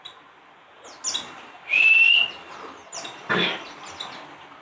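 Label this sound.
white-eye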